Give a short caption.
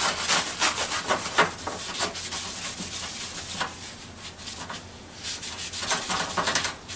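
A rag and gloved hands rubbing over the wooden handle of a hand saw, a steady scratchy wiping.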